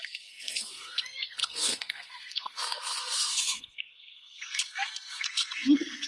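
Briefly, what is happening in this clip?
Two people eating spicy braised pork ribs and rice with chopsticks at close range: wet chewing, sucking and gnawing on the rib bones, with sharp clicks of chopsticks on the bowls.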